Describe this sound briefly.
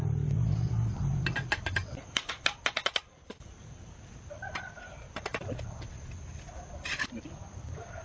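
Bricks being set by hand in wet mortar: scattered clinks and taps of brick on brick.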